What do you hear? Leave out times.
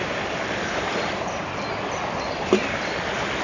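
Steady outdoor noise of wind and water by the canal.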